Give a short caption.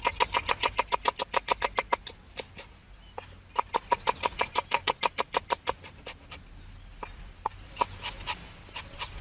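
Large kitchen knife chopping rapidly on a wooden chopping board.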